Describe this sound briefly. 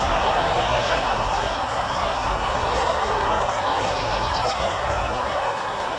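Small birds chirping in short, high, falling notes.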